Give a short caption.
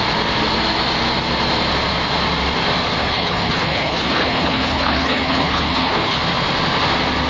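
Ride noise inside a moving city bus: a steady rumble of the drivetrain and tyres, with a few humming tones that change pitch now and then as it drives.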